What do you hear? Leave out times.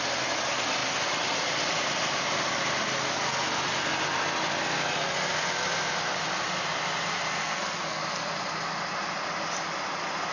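Diesel truck engine labouring up a steep grade, mixed with passing motorcycles.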